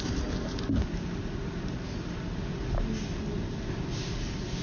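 Steady low hum of room noise with two knocks on the tabletop the camera sits on, about a second in and again about three seconds in.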